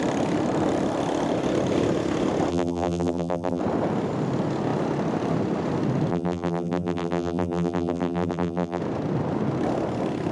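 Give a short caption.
Steady drone of a car's engine and tyres while driving along a street.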